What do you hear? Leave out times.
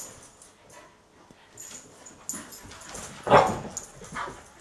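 A rough collie and a Belgian Tervuren puppy playing, with short yips and scuffling.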